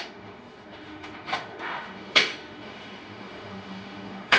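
A few sharp knocks and taps from hands working at a porcelain toilet tank: two loud clacks about two seconds apart, with fainter taps before them.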